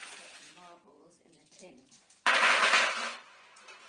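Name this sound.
paper clips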